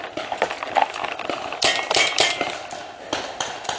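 Paintball fire, with balls striking close by: a few scattered sharp cracks, then three loud ones in quick succession about two seconds in.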